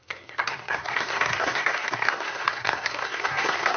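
Audience applauding, breaking out just after the start and going on steadily as a dense patter of many hands clapping.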